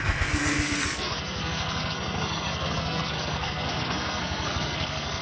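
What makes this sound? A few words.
tractor engine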